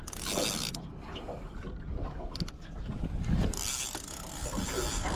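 Fishing reel ticking and whirring in irregular bursts as a hooked fish is fought, over a low rumble of wind on the microphone.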